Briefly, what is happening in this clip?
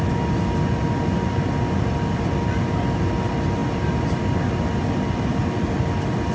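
Cabin noise of a jet airliner descending to land.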